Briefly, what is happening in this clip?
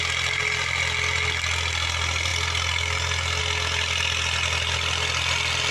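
Farm tractor's diesel engine running steadily with a constant low hum.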